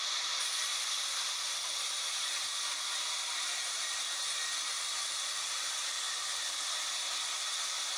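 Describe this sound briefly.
Sawmill band saw ripping lengthwise through a large log: a loud, steady sawing noise that runs without a break.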